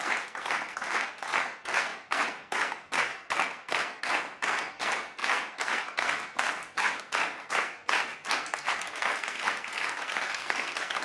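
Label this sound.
crowd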